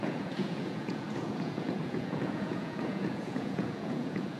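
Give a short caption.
Heavy 2-inch battle ropes slapping a hardwood gym floor in a fast, steady, unbroken rhythm as they are whipped into waves.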